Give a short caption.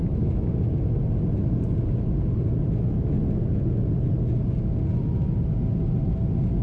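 Cabin noise of a Boeing 777-300ER on its takeoff run and climb-out, heard from a seat over the wing: its GE90 engines running at takeoff thrust as a loud, steady rumble with a thin steady whine.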